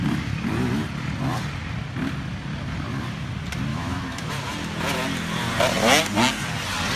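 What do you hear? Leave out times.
Off-road dirt bike engines revving as several bikes ride past in turn on a dirt trail, each pass a surge of rising and falling pitch as the riders work the throttle and shift.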